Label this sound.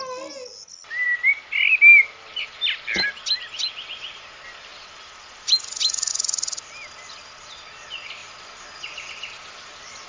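car engine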